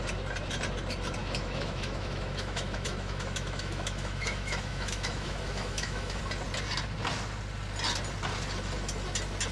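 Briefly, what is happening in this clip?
Boart Longyear DB100 crawler drilling rig's engine running steadily, with irregular sharp clicks and clanks over it.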